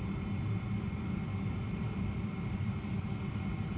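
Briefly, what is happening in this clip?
Steady in-cabin noise of a Boeing 777-300ER heard beside the wing: a low, even roar of airflow and its GE90-115B turbofans, with a few steady whining tones above it.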